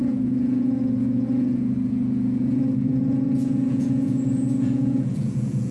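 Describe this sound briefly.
Scania OmniCity bus's diesel engine and driveline droning, heard from inside the passenger saloon.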